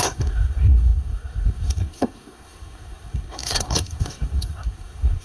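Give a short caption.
Wind buffeting the microphone in low, uneven gusts.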